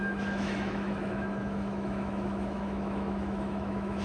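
Steady machine hum with a constant rushing noise underneath, typical of workshop machinery running.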